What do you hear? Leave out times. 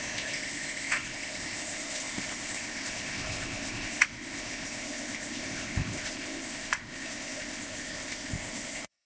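Baader 189 cod filleting machine running: a steady mechanical hiss with a faint high whine, broken by a scattering of sharp clicks.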